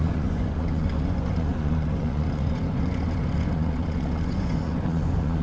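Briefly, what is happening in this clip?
Boat's outboard motor running steadily at trolling speed, a constant low hum.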